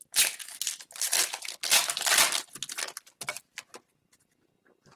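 Wrapper of an Upper Deck Series 2 hockey card pack being torn open and crumpled, a run of crackly rustling that dies away about three and a half seconds in.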